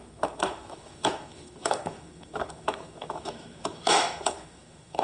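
Hands fitting a round mop pad onto the plastic underside of an Ecovacs Deebot T20 robot vacuum: a string of light, irregular taps and handling clicks, with one louder click a little under four seconds in.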